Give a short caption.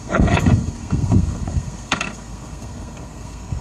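A hard toy knocking and scraping on slate paving stones as a puppy noses and paws at it.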